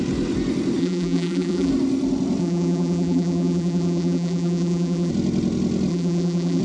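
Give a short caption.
Renault 12 1289 cc four-cylinder petrol engine being test-run out of the vehicle, idling steadily.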